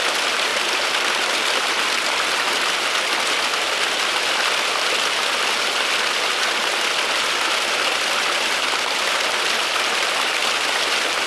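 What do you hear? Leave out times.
Small waterfall splashing steadily: an even, bright rush of falling water that never breaks or changes.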